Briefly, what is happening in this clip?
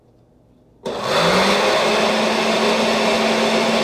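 Oster glass-jar countertop blender grinding dried chiles de árbol and garlic in oil into salsa macha.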